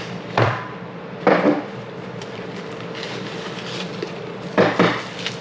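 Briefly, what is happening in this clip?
Unboxing handling noise: boxes and packaging being picked up and set down, with several light knocks and clatters.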